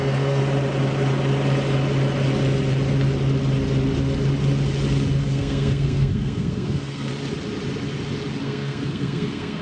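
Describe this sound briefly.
Gas walk-behind lawn mower with a Briggs & Stratton engine (Toro TimeMaster 30-inch) running steadily while cutting grass.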